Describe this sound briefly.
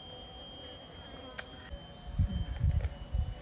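Insects droning steadily at a high pitch in the forest, with a faint pulsing chirr.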